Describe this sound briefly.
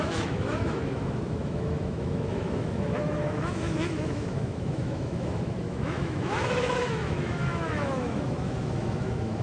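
A large group of motorcycles riding past, their engines running together in a continuous mass of engine noise.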